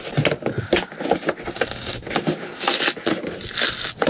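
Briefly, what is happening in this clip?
Plastic window film and cardboard of a doll's box crinkling and tearing as it is pulled open by hand: an irregular run of rustles and crackles.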